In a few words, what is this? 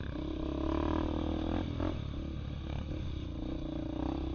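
dirt bike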